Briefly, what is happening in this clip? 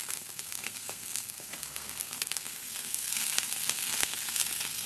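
Oil-marinated chicken pieces sizzling on a wire grill over a charcoal fire: a dense hiss with crackles and pops, getting louder as more pieces go on.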